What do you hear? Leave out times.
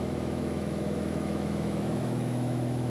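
Engines of a small twin-engine propeller aircraft, heard from inside the cabin, giving a loud, steady drone.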